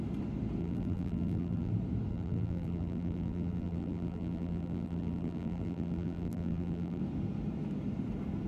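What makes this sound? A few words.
airliner cabin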